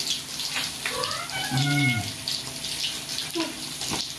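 Fish frying in hot oil in a wok, a steady sizzle with many small crackles and pops. A person's voice is heard briefly about one and a half seconds in.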